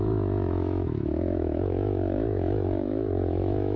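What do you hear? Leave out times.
Kawasaki KLX110 pit bike's small single-cylinder four-stroke engine running hard while riding, heard up close from the rider's seat, the revs rising and falling again and again with throttle and gear changes.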